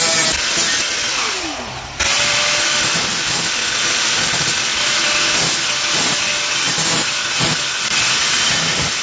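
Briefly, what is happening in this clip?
Angle grinder cutting into the rim of a rice cooker's outer body, in two passes.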